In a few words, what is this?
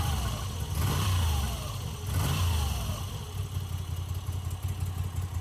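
motorcycle engine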